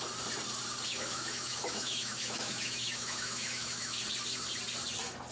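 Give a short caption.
Kitchen faucet running water into the sink.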